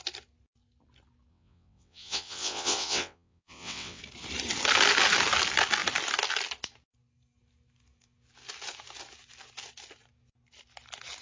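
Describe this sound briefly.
Small tumbled stones and crystal chips being stirred and poured by hand, rattling and clinking against each other in a run of separate bursts.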